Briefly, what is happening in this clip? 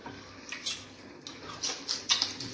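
Close-up wet mouth sounds of eating fufu and banga soup by hand: irregular smacks, chewing and finger-licking clicks, with a few louder smacks scattered through.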